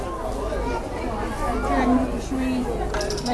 Broad Oak, Heathfield, UK - Heathfield Show Sheep Tent
The Heathfield Show is held in this field at Tottingworth Farm, Broad Oak every year. This recording is in the Sheep Tent where sheep belonging to local sheep breeders and farmers are judged. Hand held Tascam DR-05 with wind muff.
27 May 2017, 13:15